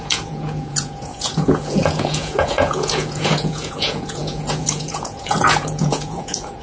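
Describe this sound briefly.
Close-up chewing of crusty toasted garlic bread with mashed avocado: many small, crisp crunches and mouth sounds.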